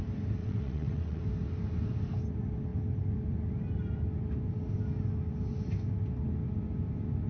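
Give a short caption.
Steady airliner cabin noise in flight: a constant low roar of the engines and rushing air, with a steady hum tone running under it.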